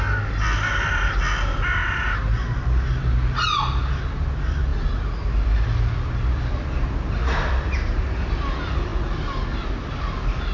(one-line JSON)
{"title": "Birds in centre The Hague - Seagulls, Crows and Jackdaws", "date": "2016-06-19 11:30:00", "description": "An 'aerial battle' above my house between seagulls, crows and jackdaws.\nBinaural recording", "latitude": "52.08", "longitude": "4.31", "timezone": "Europe/Amsterdam"}